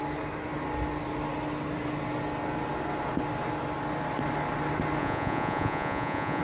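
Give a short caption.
Metal lathe running, turning a small metal part: a steady machine hum and whine.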